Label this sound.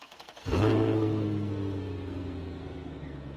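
car engine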